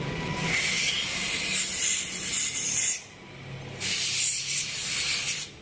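Aerosol carburettor cleaner sprayed onto a carburettor in two hissing bursts, the first about two and a half seconds long and the second about a second and a half, with a short pause between.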